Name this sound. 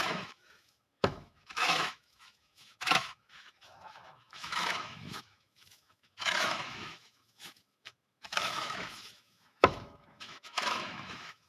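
snow shovel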